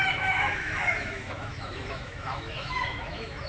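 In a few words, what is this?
rooster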